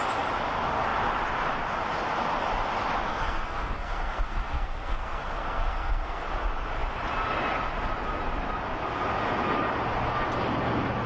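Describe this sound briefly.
Air Canada Boeing 737 MAX jet engines at takeoff power as the airliner rolls and climbs away: a loud steady roar with a low rumble and a whine that slowly falls in pitch.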